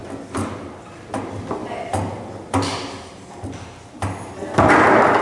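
Foosball play: the ball and the table's rods and figures knock with sharp clicks about once a second as the players pass and control the ball, then a loud, sudden clatter about four and a half seconds in.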